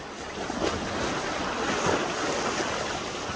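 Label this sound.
ocean waves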